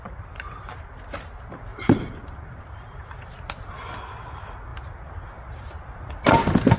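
A sharp wooden knock about one and a half seconds in as a round of firewood is set on the chopping block. Near the end, a Fiskars splitting axe comes down on the round with a loud chop that cracks it apart, a burst of impacts lasting about half a second.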